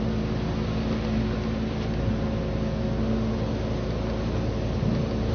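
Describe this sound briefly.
Steady electrical hum of film-set equipment, with several steady low tones under a faint hiss and a faint click or two.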